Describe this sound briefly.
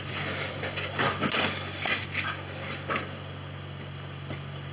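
Small plastic clicks and taps as the battery is handled and the phone's snap-on plastic back cover is pressed into place: a few scattered clicks, a quieter stretch.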